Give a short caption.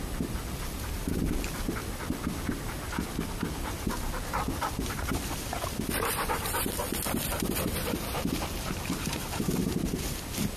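A pointing dog panting in quick short breaths, with footsteps and rustling through dense scrub.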